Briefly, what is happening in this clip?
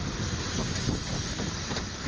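DF5D diesel-electric locomotive pulling away with its engine running loud.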